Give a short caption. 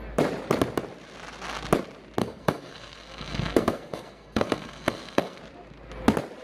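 Fireworks display.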